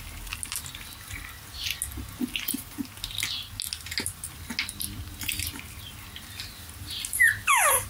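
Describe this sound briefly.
Young Australian kelpie puppy mouthing and sucking on a person's fingers: faint wet smacking and clicking sounds.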